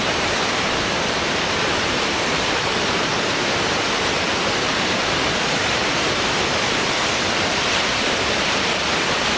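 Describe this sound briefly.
The Johanneswasserfall, a tall mountain waterfall, rushing as a steady wash of falling water that slowly grows louder.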